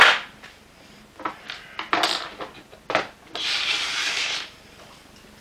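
Small parts being handled on a tabletop during a vacuum cleaner teardown: a sharp click, a few light knocks, then about a second of rustling.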